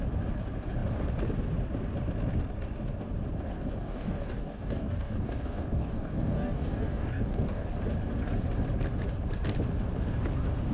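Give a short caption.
Wind buffeting the microphone of a camera on a moving bicycle, a steady low rumble mixed with road and tyre noise. A few sharp clicks or rattles break through.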